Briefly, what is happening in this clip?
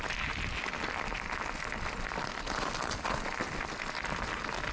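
Bicycle tyres rolling over the loose gravel of a rail grade: a steady, dense crackle of gravel under the wheels.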